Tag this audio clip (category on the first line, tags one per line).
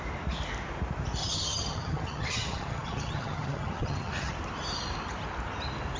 Soundscapes > Nature
Dawn
Peaceful